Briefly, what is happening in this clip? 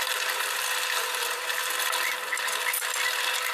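Wooden spatula stirring coconut-milk sambal in an aluminium pot, with scattered clicks and knocks against the pot.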